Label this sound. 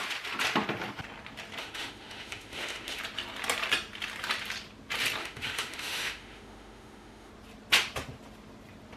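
plastic packaging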